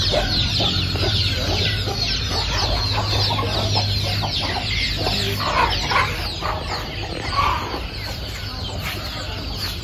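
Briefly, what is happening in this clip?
Chickens clucking, with a busy chatter of short high-pitched chirps throughout.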